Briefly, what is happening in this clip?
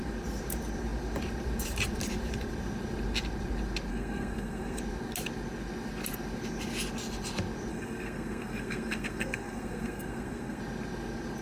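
Small plastic clicks and scratches as a Hubsan Zino Mini Pro drone battery shell is handled and worked on by hand.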